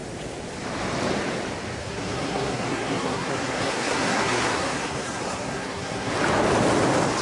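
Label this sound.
sea waves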